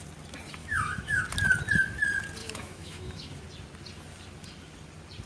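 Nestling bird cheeping: a run of about six short cheeps, each a little higher than the last, with a sharp click near the start and low handling rustles.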